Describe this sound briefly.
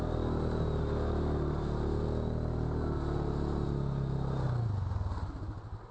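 Arctic Cat ATV engine running steadily under throttle through a muddy trail.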